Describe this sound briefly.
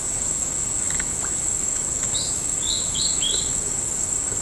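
Steady high-pitched drone of insects.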